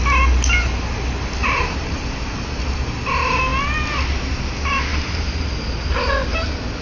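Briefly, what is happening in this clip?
Kittens mewing over and over.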